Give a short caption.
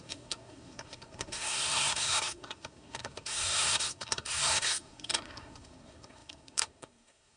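Metabo cordless drill boring a series of short shelf-pin holes through a Kreg drilling jig into a cabinet panel.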